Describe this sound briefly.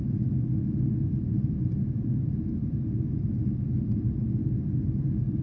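Steady low rumble of a jet airliner in flight, heard inside the passenger cabin.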